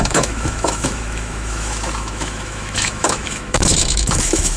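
Handling noises inside a car: a few sharp clicks and knocks, then loud rustling and crinkling near the end as a foil toaster-pastry packet is picked up, over a low steady hum.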